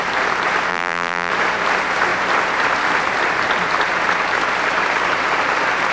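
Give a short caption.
Audience applauding steadily, a sustained ovation for an award recipient.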